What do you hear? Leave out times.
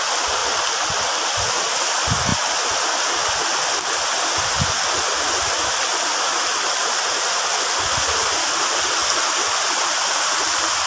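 Rain falling steadily on banana leaves and other vegetation: a dense, even hiss, with occasional soft low thuds scattered through it.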